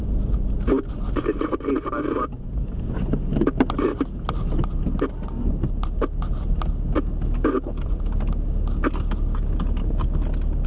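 Rain ticking on a car's windshield and body in many quick taps, with a windshield wiper scraping across the wet glass over a steady low rumble. The sound cuts out abruptly for about half a second near the end.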